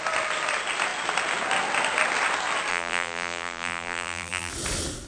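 Crowd applauding, a dense patter of many hands clapping that fades out quickly near the end.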